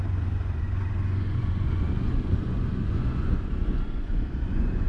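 Kawasaki Versys-X 300's parallel-twin engine running steadily while riding, with wind rushing over the microphone.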